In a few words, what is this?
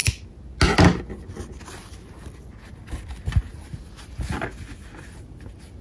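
scissors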